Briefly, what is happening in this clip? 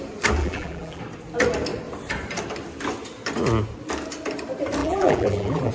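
Indistinct voices that no one in the recording speaks over, mixed with scattered sharp clicks and knocks.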